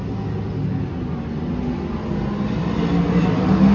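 Racing superbike engines running at speed on the circuit. The sound grows steadily louder, and an engine note strengthens and rises toward the end as a bike approaches under acceleration.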